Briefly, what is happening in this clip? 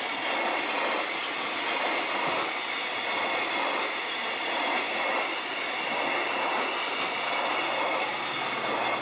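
Loaded container flatcars of a freight train rolling past at speed: a steady rumble of steel wheels on rail with a repeating clatter over the rail joints.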